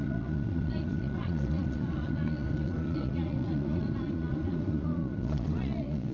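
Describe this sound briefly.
Cabin noise of a Boeing 737-800 on final approach: a steady low rumble of its CFM56 turbofan engines and rushing air, with a thin steady whine over it.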